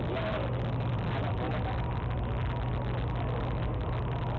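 Ferry boat's engine running with a steady low drone, with the chatter of passengers' voices over it.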